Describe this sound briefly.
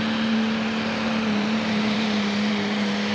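Pro Stock pulling tractor's diesel engine, in a Case IH 7110 body, held at full throttle pulling the sled: a loud, steady drone.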